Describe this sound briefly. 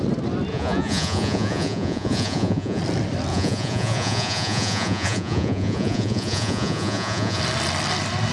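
Demolition derby pickup trucks' engines running, a steady mechanical noise, with crowd voices and shouts over it.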